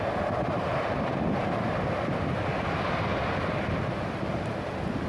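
Boeing 737's twin jet engines at takeoff power, a steady rushing roar heard from behind, with the jet blast buffeting the microphone.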